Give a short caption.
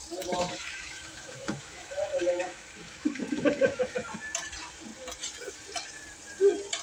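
Raw chicken pieces frying in hot oil in a stainless steel pot, sizzling steadily, while a metal spoon stirs them and clicks and scrapes against the pot.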